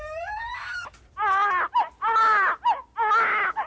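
A rooster crowing: one rising call in the first second, then a run of loud, drawn-out, strained calls.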